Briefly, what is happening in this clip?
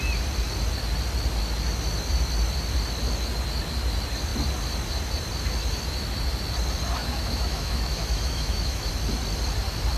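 Insects chirring steadily in a high, pulsing drone over a low rumble.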